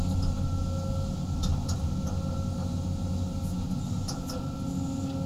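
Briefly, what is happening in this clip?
A 35-ton excavator's diesel engine and hydraulics running under digging load, heard from inside the cab as a steady low drone with a faint whine above it. A few light knocks and clicks come through.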